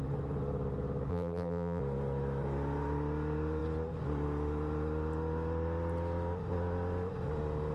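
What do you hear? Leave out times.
Benelli 302S motorcycle's 300 cc parallel-twin engine under way, its note rising and falling repeatedly as the rider accelerates and eases off, with brief breaks at gear changes.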